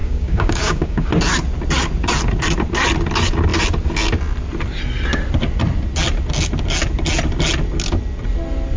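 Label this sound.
ratchet wrench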